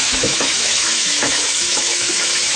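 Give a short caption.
Floured beef cubes sizzling in hot oil in a stainless steel pot as they sear, stirred with a large wooden spoon that knocks against the pot a few times.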